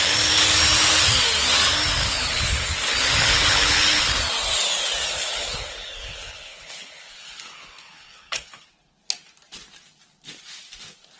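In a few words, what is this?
chainsaw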